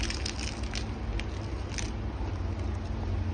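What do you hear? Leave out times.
Crisp nori wrapper of an onigiri rice ball crackling and crunching as it is handled and bitten, in scattered faint crackles. Under it runs the steady low hum of an electric fan.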